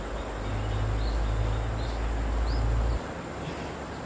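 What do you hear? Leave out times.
Riverside outdoor ambience: small birds give short, high chirps again and again over a steady hiss, with a steady high insect buzz beneath.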